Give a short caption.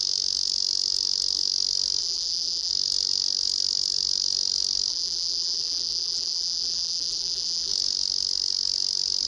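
Ezo cicada (Lyristes japonicus) singing a loud, steady, unbroken buzz.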